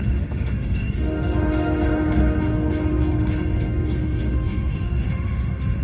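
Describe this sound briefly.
Union Pacific locomotive's multi-chime air horn sounding as a warning for the grade crossings, over a steady low rumble.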